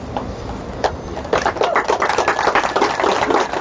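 Guests applauding, starting about one and a half seconds in and quickly growing louder.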